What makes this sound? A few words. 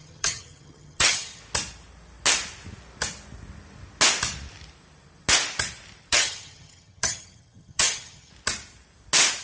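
roman candle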